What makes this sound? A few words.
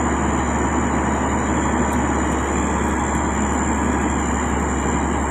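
construction machine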